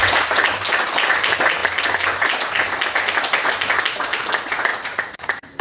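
Audience applauding, a dense run of clapping that thins out to a few last claps near the end.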